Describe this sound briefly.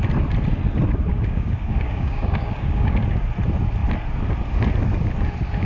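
Loud, constant wind buffeting on an action camera's microphone from a mountain bike being ridden at about 40 km/h.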